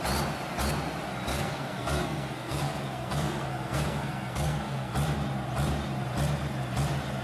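Pulling tractor's engine running as the tractor drives slowly along at low speed.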